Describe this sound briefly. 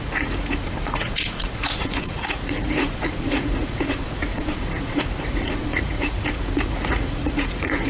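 A person chewing a Subway sandwich close to the microphone, with scattered crunches and small clicks.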